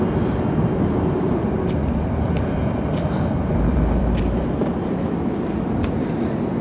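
Steady low outdoor background rumble, with a few faint light ticks scattered through it.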